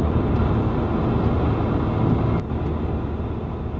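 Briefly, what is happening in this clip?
A vehicle driving along a road, with steady engine and road rumble.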